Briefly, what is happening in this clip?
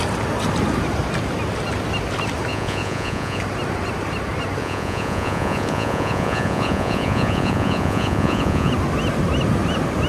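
Ocean surf washing onto a rocky sand beach.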